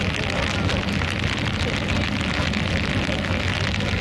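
Steady rain, with many small drops ticking close by over a low, even rumble.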